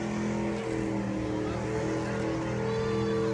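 Supercharged 5.4-litre V8 of a 2003 Ford SVT Lightning pickup, fitted with a Whipple supercharger, held at high revs during a tyre-smoking burnout. The engine note is steady, with its pitch wavering between about a half and two and a half seconds in.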